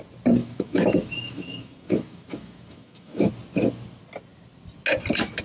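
Irregular light metallic clicks and taps as the Honda HRC216 mower's steel blade is handled and seated against its blade adapter, with a denser run of clicks about four and a half seconds in.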